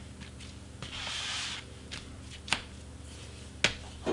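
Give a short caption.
Hands handling and sliding large cardstock pieces on a cutting mat.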